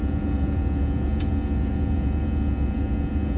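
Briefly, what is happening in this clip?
Steady cabin noise inside an Airbus A320 in flight: engine and airflow drone with a deep rumble and several steady hums above it.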